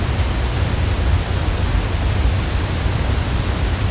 Sound effects > Objects / House appliances
The sound of my teapot heating up--includes sizzle in the beginning from something that fell in the burner.